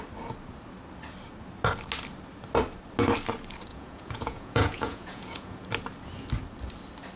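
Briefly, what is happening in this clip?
Knife knocking and scraping on a wooden cutting board as raw chicken thigh fillets are trimmed: scattered sharp knocks with short scraping strokes between them.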